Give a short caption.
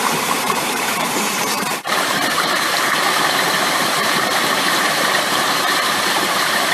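Small creek running: water spilling over rocks into a pool, a steady rush.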